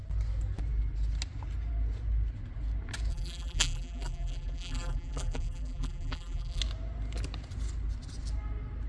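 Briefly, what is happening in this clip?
Rustling and crinkling handling noise with scattered clicks over a low steady hum.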